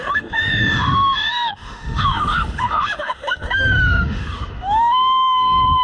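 Two women screaming and shrieking with laughter as the slingshot ride flings them through the air, in a run of high-pitched shrieks. Near the end comes one long scream held on a steady pitch.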